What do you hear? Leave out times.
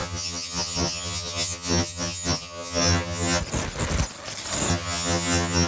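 Ultrasonic dental scaler running with a steady high-pitched whine and a spray hiss as its water-cooled metal tip works tartar off a dog's teeth. Many short scraping clicks come from the tip against the teeth.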